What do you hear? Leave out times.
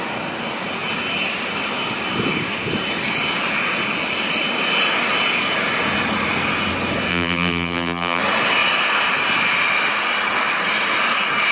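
Cessna Citation CJ business jet taxiing, its twin Williams FJ44 turbofans at low taxi power: a steady high whine over a continuous rushing jet noise.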